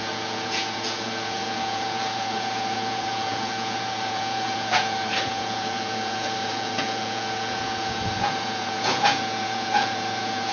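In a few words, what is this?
machine hum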